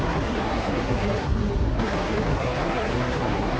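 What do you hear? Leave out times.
Loud, steady wind rushing over the microphone of a Peda Air 50 R scooter ridden at full throttle at its top speed, burying the engine's own sound.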